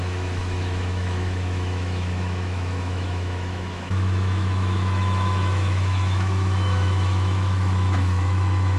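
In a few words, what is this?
skid steer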